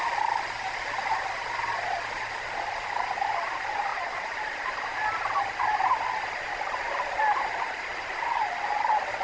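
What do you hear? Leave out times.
A large flock of sandhill cranes calling together: a dense, continuous chorus of many overlapping calls.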